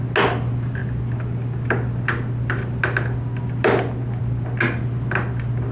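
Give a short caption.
Flathead screwdriver tip prying at the white plastic retaining clips of a SMART Board rail, making irregular sharp clicks and ticks of metal on plastic.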